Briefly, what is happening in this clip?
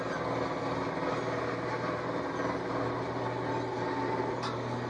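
Shrimp trawler's engine and deck machinery running.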